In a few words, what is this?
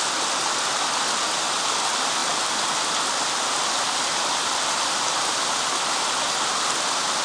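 water pump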